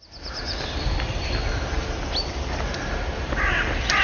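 Crows cawing, a run of harsh caws in the second half, over a low steady rumble, with a small bird's brief trill near the start and a single chirp near the middle.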